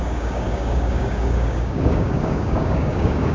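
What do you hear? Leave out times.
Shonan Monorail suspended monorail car running, heard from inside the car.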